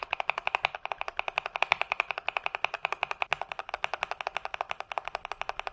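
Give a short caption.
Rapid typing on a KBD67 Lite R3 mechanical keyboard with ASA-profile keycaps, fitted in turn with different budget linear switches (JWICK Ultimate Black, Gateron Yellow Pro KS-9, Akko CS Radiant Red among them): a dense, continuous clatter of keystrokes.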